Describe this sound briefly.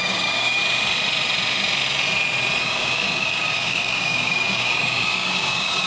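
Handheld electric polisher with a buffing wheel running steadily as it polishes a flatbed truck's metal side rail: a continuous high motor whine whose pitch wavers slightly as the wheel is pressed and moved along the metal.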